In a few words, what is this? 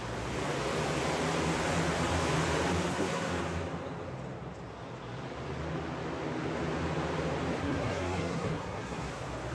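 kart engines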